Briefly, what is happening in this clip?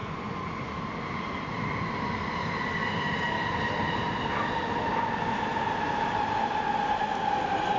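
A passing vehicle.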